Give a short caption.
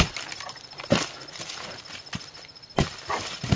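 Irregular sharp knocks, like a blade or tool chopping at wood, roughly fifteen to twenty strikes with uneven gaps between them. A thin steady high-pitched tone runs underneath.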